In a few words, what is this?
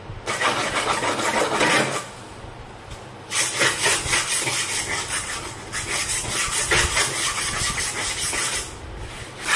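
sanding disc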